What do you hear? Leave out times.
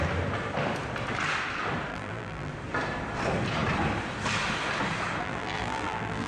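Ice hockey play in a large arena rink near the goal: skate blades scraping the ice, with several sharp knocks and thuds from sticks and puck, echoing in the hall.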